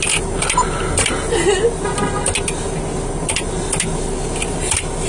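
Sharp metallic clicks and jingling of handled metal gear such as keys, about a dozen, several in quick pairs, with a short rattle about one and a half seconds in, over a steady hum.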